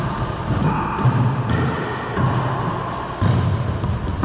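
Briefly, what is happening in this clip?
Racquetball rally: the rubber ball smacking off racquet strings, the front and side walls and the hardwood floor again and again, each hit ringing in the enclosed court's echo.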